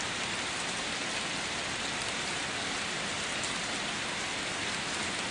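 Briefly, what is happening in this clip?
Steady rain falling, an even hiss of many drops with no thunder.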